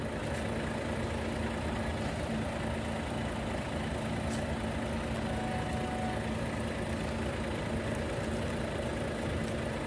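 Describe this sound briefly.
Diesel railway engine idling steadily.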